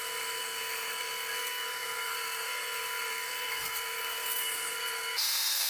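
Bandsaw running steadily with a constant whine while it cuts a curved finger-pull scoop into a plywood drawer front. About five seconds in the sound switches to the steady hiss of an oscillating spindle sander.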